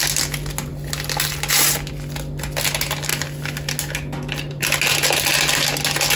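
Paper sachets of baking powder crinkling and rustling in the hands as they are handled and emptied into a bowl, in irregular bursts with the longest stretch near the end.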